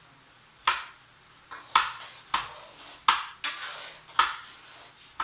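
A knife chopping sweet potatoes on a cutting board: sharp, separate chops with a brief ring, about one a second at an uneven pace, beginning a second or two in.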